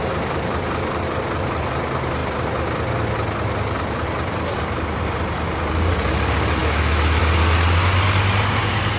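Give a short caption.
Scania K270UB city bus's rear-mounted diesel engine running close by.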